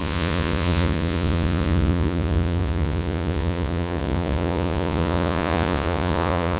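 Surf breaking and washing up a sand beach, a steady wash of noise, with wind rumbling on the microphone.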